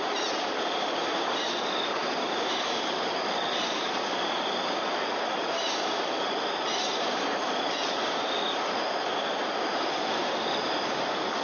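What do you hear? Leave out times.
Steady insect chorus, a continuous high-pitched buzz over a constant outdoor hiss, with short chirps scattered throughout.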